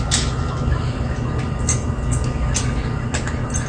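Scattered faint clicks and crunches of a cat eating dry kibble at a plastic food-puzzle feeder, over a low steady hum.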